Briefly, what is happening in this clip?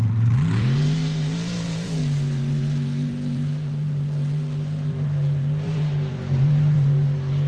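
Mud-racing pickup truck's engine under hard throttle through a mud pit.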